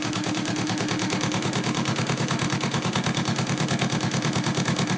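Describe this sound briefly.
Yanmar 2GM two-cylinder marine diesel started from its panel.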